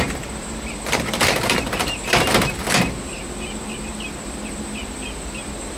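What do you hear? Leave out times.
Rapid runs of high, short chirps from a bird.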